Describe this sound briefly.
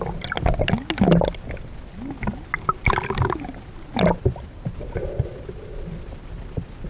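Water sloshing and gurgling around a camera held in the water: a steady muffled low rumble.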